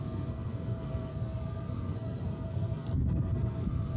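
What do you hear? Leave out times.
Steady mechanical hum.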